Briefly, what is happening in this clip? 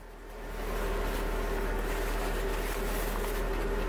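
Fabric of a winter jacket's sleeve rustling as hands work and tighten its cuff.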